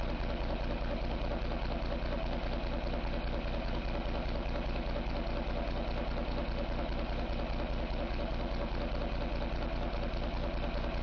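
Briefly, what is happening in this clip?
2013 Cummins ISX15 inline-six diesel engine idling steadily, heard close up in the open engine bay.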